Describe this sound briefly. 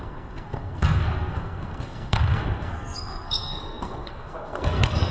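Basketball thudding on a hardwood gym floor, with sneakers squeaking during play; the hits come irregularly, several times, and echo around the hall.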